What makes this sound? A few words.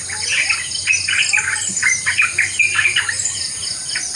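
birds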